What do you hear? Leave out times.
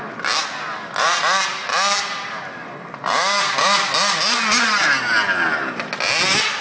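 Custom Bizeta BZM Micro 40cc two-stroke engine in a large-scale RC truck, revving in repeated bursts of throttle. The pitch climbs with each burst and falls away between them as the truck is driven.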